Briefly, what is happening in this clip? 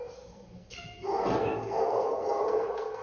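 Shelter dogs barking and yipping in the kennels, nearly continuous and overlapping, with two brief lulls.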